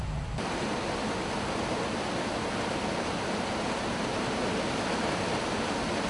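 Steady rush of wind and rotor noise on the open rear ramp of a V-22 Osprey tiltrotor in flight. About half a second in, a low rumble gives way to a broader, hissier rush.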